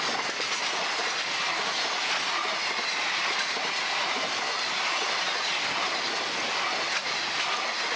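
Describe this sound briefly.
Railway level-crossing warning bell ringing steadily while a train approaches.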